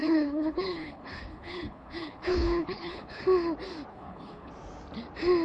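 A woman gasping and whimpering in fear: quick, shaky breaths, each with a short voiced whimper, about two a second, with a brief lull near the end.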